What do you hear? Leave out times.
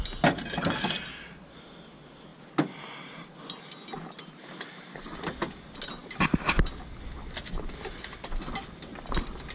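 Metal horseshoes clinking and clanking as they are picked from a truck's shoe rack and handled. Scattered sharp clinks and knocks run throughout.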